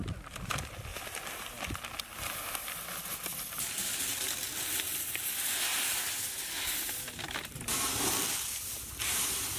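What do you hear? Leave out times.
Dry corn flakes being crushed and rubbed by gloved hands on newspaper.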